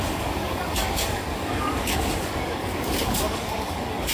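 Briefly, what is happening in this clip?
A street tram running past close by on its rails.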